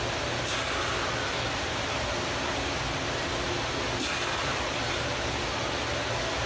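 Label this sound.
breathing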